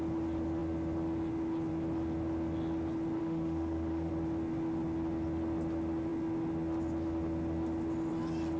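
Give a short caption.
Cabin noise of a Boeing 737-800 in flight, heard by the window over the wing.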